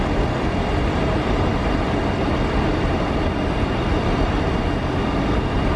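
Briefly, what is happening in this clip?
Steady flight-deck noise of an Airbus A300-600 taxiing slowly on its idling engines: a constant hum and rush with a faint steady high tone over it.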